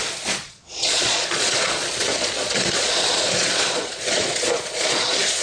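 Plastic bubble wrap crinkling and rustling with small crackles as a wrapped mug is pulled from a cardboard box and unwrapped. The rustle drops out briefly about half a second in.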